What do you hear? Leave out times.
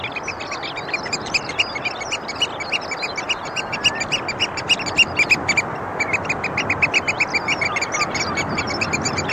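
Oystercatcher calling: rapid runs of repeated shrill piping notes over a steady background hiss.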